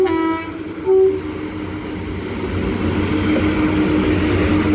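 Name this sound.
train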